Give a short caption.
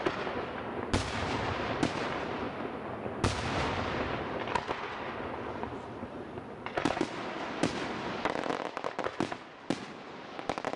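Aerial fireworks display.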